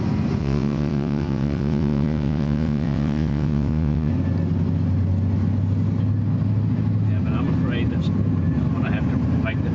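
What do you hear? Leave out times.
Steady low rumble of vehicle engines running nearby.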